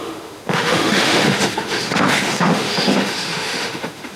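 A 12 V campervan fridge being pushed and worked into a too-tight recess, scraping and knocking against the cabinet walls in a run of rough bursts that start about a second in. It rubs because it is too wide for the opening.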